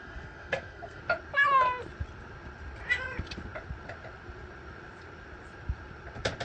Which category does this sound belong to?
Sound effects > Animals